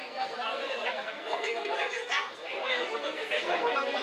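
Several voices talking over one another: general chatter in a large room.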